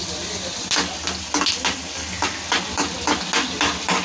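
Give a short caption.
Dried vathal (sun-dried turkey berries and bitter gourd) frying in hot oil in a kadai with a low sizzle.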